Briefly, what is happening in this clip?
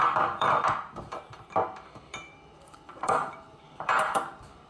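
Ceramic mug and plastic phone charger being handled on a table top: an irregular run of knocks and clinks, several leaving a brief ringing tone.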